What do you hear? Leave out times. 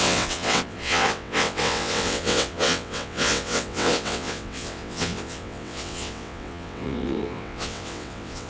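Packing tape being cut and pulled off a styrofoam shipping cooler.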